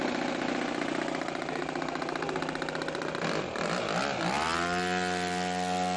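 ASP .70 four-stroke glow engine of a large radio-control model airplane running with its propeller. About halfway through its note dips, then climbs to a steady higher pitch, and near the end it falls away and gets quieter.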